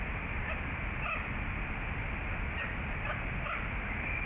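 Japanese red fox giving about four short, high calls, the loudest about a second in and the rest close together near the end, over a steady low background hiss.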